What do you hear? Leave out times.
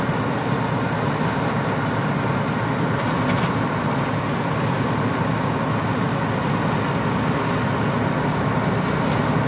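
Steady in-cabin road noise of a car driving on a snowy highway: a constant hum of tyres and engine.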